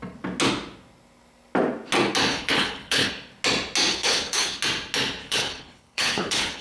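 Hammer tapping a punch held against the rear leaf spring mounting bolt of a Triumph Spitfire IV, driving the bolt out of the spring eye. A few taps, a pause of about a second, then a steady run of light taps, about three a second, each a sharp metal strike with a brief ring.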